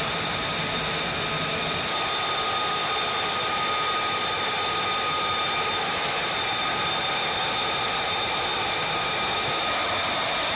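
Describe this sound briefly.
Steady high turbine whine over a constant rushing hiss, as from an aircraft turbine running at idle.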